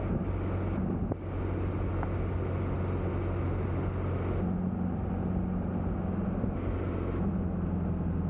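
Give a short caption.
A vehicle engine running steadily at road speed, with wind buffeting the microphone in short gusts.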